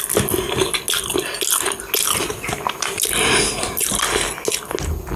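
Close-up eating sounds of a person chewing salted iwashi sardine taken by hand: irregular wet smacks and sharp mouth clicks, several a second.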